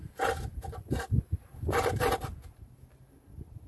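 A few short, irregular scrapes and knocks as a long spirit level is shifted and set down on a precast concrete slab while it is checked for level.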